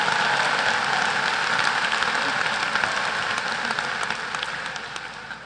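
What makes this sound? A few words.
crowd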